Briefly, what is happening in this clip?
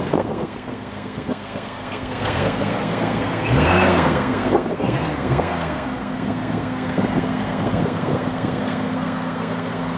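Skyjack SJ6826 RT rough-terrain scissor lift's engine running steadily.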